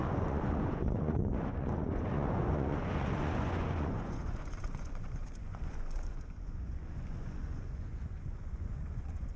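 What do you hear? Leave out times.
Wind buffeting a bike-mounted camera's microphone during a mountain bike descent on a dirt trail, with a constant low rumble from the tyres on the ground and scattered knocks and rattles as the bike rides over bumps and stones.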